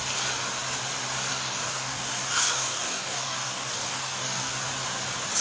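Steady room background noise, an even hiss with a low hum, broken twice by a short breathy sound a few seconds apart.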